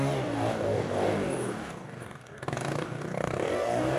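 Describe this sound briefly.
Trial motorcycle engine revved hard in short throttle blips while climbing rocks.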